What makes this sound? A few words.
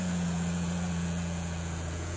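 truck engine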